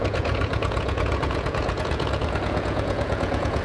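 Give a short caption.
Old tractor engines chugging as a line of vintage tractors drives past one after another. The sound swells and eases as each machine goes by.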